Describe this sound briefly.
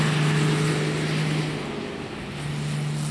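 Ute driving past on beach sand.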